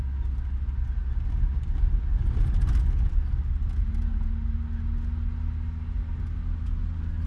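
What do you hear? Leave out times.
Car driving on a dirt road, heard from inside the cabin: a steady low rumble of engine and tyres.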